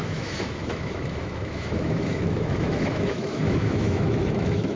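Boat engine running with a steady low drone that grows louder about three and a half seconds in.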